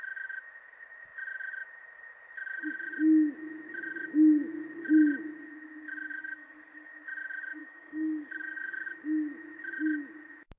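An owl hooting: six low hoots in two groups of three, over a steady background of evenly spaced high chirps about once a second. All of it cuts off abruptly near the end.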